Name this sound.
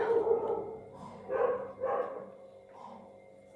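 dog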